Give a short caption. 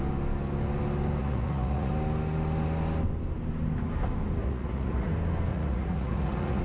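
Renault Mégane 3 RS's turbocharged four-cylinder engine heard from inside the cabin, pulling hard.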